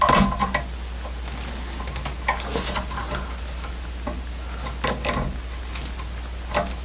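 Needle-nose pliers bending a wire around a receptacle's screw terminal: scattered small clicks and ticks of the steel jaws on the wire and terminal, the sharpest about a third of a second in.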